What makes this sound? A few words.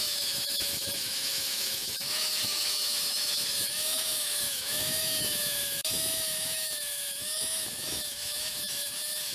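angle grinder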